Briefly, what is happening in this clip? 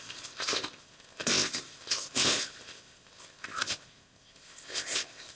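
Banana plant stalks and leaves being chopped and torn apart with a hand blade: repeated irregular crunching and tearing strokes in clusters, with leaf rustling.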